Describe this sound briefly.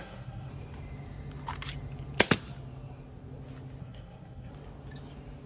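A few sharp clicks or snaps over a steady low hum.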